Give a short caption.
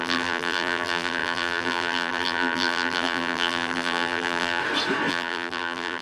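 Air conditioner unit's fan running steadily, a whir with a faint high whine.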